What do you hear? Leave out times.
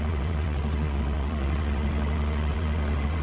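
Skid steer engine running steadily, with a few sharp metal clanks.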